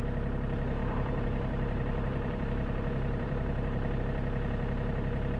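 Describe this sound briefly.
Tractor engine idling steadily.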